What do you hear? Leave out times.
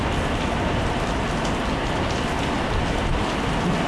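Steady heavy rain falling on a wet tiled patio, a constant hiss with scattered drop ticks.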